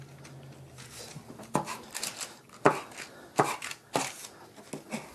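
Metal bench scraper chopping down through a thin slab of cold butter onto parchment paper over a wooden board: about five sharp taps in the second half, the edges being cut square.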